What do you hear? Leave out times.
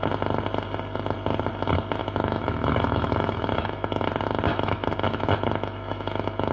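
Crackling static and interference from a 1939 Mende Super MS216-W radio's loudspeaker while it is tuned between stations, over a steady low hum.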